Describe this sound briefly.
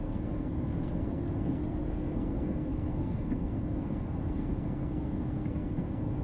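Steady drone inside a tractor-trailer cab at highway speed: engine and tyre/road rumble with a constant low hum.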